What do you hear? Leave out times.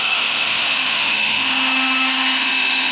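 Hair dryer running steadily: a constant blowing noise with a steady high whine.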